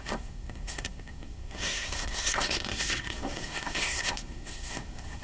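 A hardcover picture book's paper page being turned: rustling and brushing, loudest about two to four and a half seconds in, with a few small handling clicks.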